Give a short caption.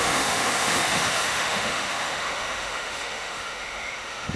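Electric commuter train passing close by.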